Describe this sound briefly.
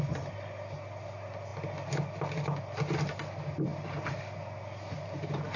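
Trading card boxes and a plastic card holder being handled and set down on a table.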